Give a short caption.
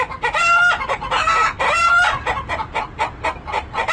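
Chickens clucking and cackling.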